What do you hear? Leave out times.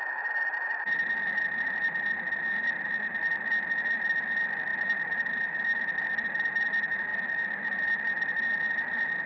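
Electric guitar noise made by rubbing the strings against the amplifier and running the signal through effects pedals.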